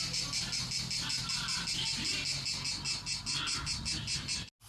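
Insect-like chirping: an even train of high-pitched pulses, about four to five a second, that stops abruptly near the end.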